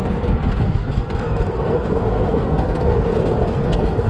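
A vehicle driving over a dirt and gravel road: a steady rumble of engine and tyres, with a few faint clicks of gravel.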